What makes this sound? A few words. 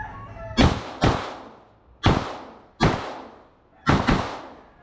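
carbine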